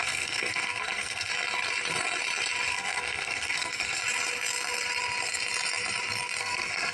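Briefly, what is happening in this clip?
Stick (arc) welding with a small inverter welder: the electrode's arc crackling and sizzling steadily as it burns.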